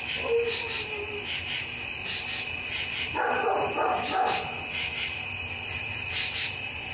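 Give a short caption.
Steady high-pitched chorus of night insects, with a dog barking several times.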